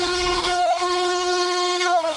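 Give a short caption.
Electric handheld router running at high speed in a router sled, cutting across a wide wooden panel to flatten it; its whine dips and recovers slightly as the bit takes load.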